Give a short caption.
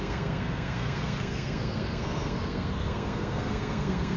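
Road traffic of trucks, cars and motorcycles passing, a steady mix of engine rumble and tyre noise.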